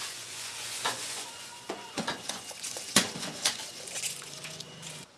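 Takeaway food being packed at a street food stall counter: plastic bag rustling and several sharp clinks and knocks of bowls and containers on the steel counter.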